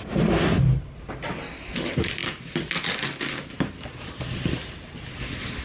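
Packaging rustling and crinkling as a cutting machine is pulled out of its thin white wrapping sleeve, with a thump about half a second in.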